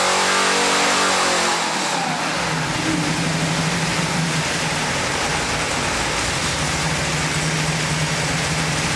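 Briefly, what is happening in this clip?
521-cubic-inch big-block Chevrolet marine V8 on an engine dyno making a pull.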